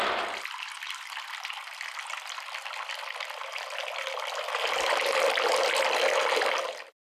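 Bath tap running into a filling bathtub, faint at first and swelling up over about two seconds before cutting off suddenly near the end. A hiss fades out in the first second.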